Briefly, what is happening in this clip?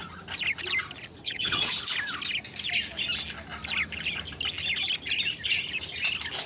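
A group of budgerigars chattering.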